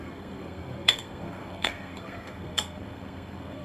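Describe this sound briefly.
Makeup brush knocking against a glass bowl of soapy water while it is being washed.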